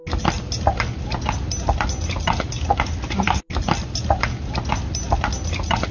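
Shod hooves of a carriage horse clip-clopping on a paved road at a walk: an uneven run of sharp hoof strikes over a low rumble, broken by two brief gaps.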